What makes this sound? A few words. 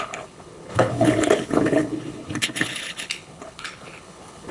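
toy cars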